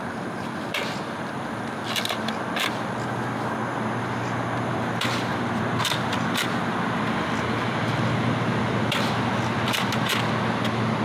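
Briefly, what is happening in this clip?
Nerf Rival Roundhouse, a spring-powered foam-ball blaster, fired shot after shot: about a dozen sharp clacks spread unevenly, some as quick pairs, including balls striking the target.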